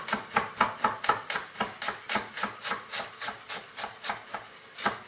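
Chef's knife slicing a garlic clove on a wooden cutting board: quick, even knocks of the blade on the board, about five a second, thinning out near the end.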